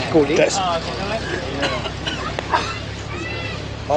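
Voices of people talking nearby over a steady low hum, with a single sharp click a little past halfway.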